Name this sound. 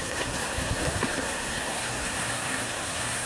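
model train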